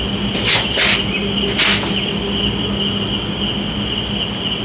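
Crickets trilling steadily, a continuous high tone, over a faint low steady hum. Three brief soft noises come in the first two seconds.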